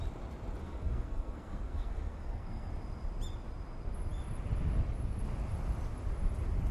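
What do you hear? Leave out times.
Street traffic at a city intersection: a steady low rumble of passing vehicles.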